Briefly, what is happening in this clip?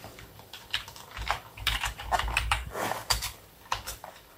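Computer keyboard being typed on, faint.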